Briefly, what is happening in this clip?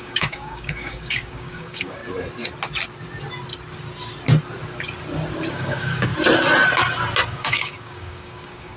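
A metal spoon clinking and scraping against a plate while scooping rice: scattered sharp clicks.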